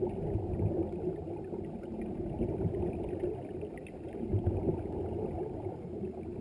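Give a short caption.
Muffled underwater sound heard through a waterproof camera housing.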